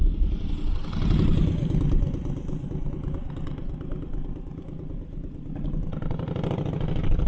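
A vehicle engine running close by, its sound swelling and easing twice over several seconds, with wind rumbling on the microphone.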